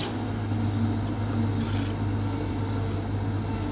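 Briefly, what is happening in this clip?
Caterpillar 312 excavator's diesel engine running with a steady low drone as it digs, with sharp knocks and clanks from the bucket working the soil and stones.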